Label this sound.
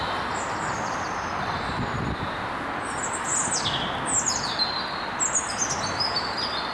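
bird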